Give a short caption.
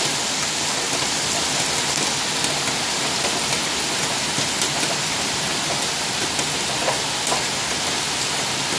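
Heavy rain falling steadily, an even hiss of rain on grass and pavement, with a few sharp, louder drop hits now and then.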